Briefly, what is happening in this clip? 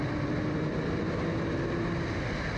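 Suzuki sportbike engine running at highway speed under heavy wind rush, its pitch climbing slowly as it accelerates.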